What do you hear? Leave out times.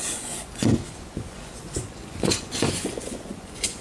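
Peugeot 607 window regulator being handled and assembled by hand: scattered clicks, taps and rubbing of plastic and metal as the new runner is slid onto the metal track and the cables are clipped into place, with a few sharper clicks among them.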